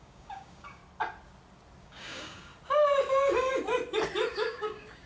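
A child laughing: a run of about eight quick, high-pitched 'ha' pulses starting about two and a half seconds in, sinking slightly in pitch. A soft click comes earlier.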